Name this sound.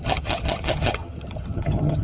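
airsoft gun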